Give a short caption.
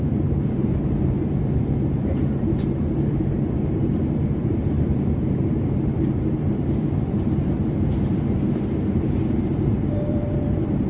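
Steady cabin noise of a Boeing 747-8 in flight: a deep, even rumble of engines and airflow with a low hum, heard from a window seat over the wing.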